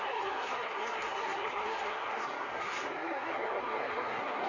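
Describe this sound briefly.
RIDGID K-60 sectional sewer machine running steadily, its electric motor spinning 7/8-inch cable into a drain line suspected to be clogged with grease.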